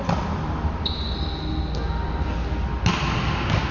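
Volleyball being struck and bouncing on the gym floor during hitting drills: a few sharp slaps, the loudest about three seconds in and echoing in the hall. A short high squeak sounds about a second in.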